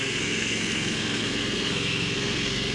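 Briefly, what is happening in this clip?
Gas-engine pressure washer running steadily, with the hiss of its wand spraying soapy water onto concrete through a downstream injector.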